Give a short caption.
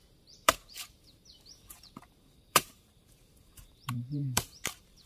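Machete chopping into the husk of a young green coconut: about eight sharp blows at irregular intervals.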